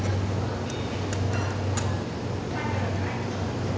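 Stainless steel lever hand juicer slowly pressing small citrus fruits, giving a few faint ticks and creaks over a steady low hum.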